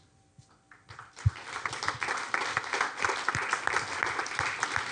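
An audience breaking into applause about a second in after a near-silent moment, many hands clapping, with some sharp single claps standing out.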